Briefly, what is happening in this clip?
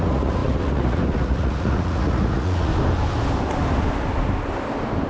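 Wind buffeting the microphone on a moving motorboat, over the boat's engine running at speed with a faint wavering whine.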